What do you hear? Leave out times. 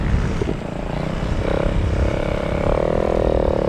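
Snow bike's dirt-bike engine running under riding load, its pitch rising and falling as the throttle is worked, with a rough low rumble underneath.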